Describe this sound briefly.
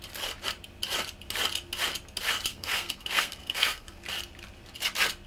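A metal Y-peeler shaving a cabbage wedge into fine shreds.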